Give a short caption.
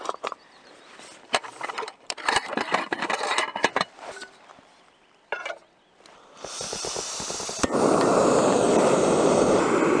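Clicks and rattles of a portable camping gas stove being handled and screwed onto its canister.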